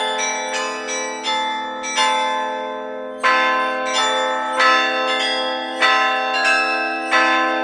Le Quesnoy - Carillon
Maitre Carillonneur : Mr Charles Dairay